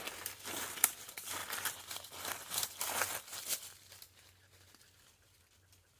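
Dry leaves and twigs rustling and crackling as someone pushes through brush, a dense run of small cracks for about four seconds that then fades to quiet.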